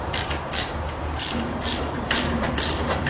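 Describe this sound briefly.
Ratcheting clicks from a hand-worked ratchet mechanism.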